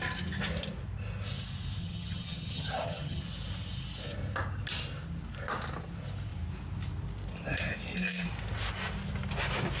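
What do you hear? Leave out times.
Metal hand tools clinking and clattering against one another and the concrete floor as they are picked up and set down, scattered sharp clinks over a steady low hum.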